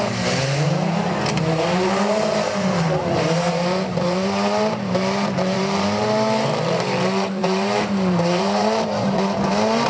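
Several demolition derby cars' engines revving hard together, their pitch rising and falling over and over as the drivers rev up and back off, over a steady haze of engine and wheel noise.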